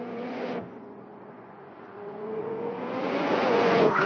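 Sports car's engine running at speed on a track, dropping off briefly just under a second in, then rising slightly in pitch and growing steadily louder as the car draws near.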